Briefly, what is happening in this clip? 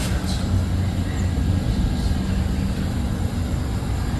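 A steady low mechanical hum, like an engine or motor running, with a couple of faint clicks.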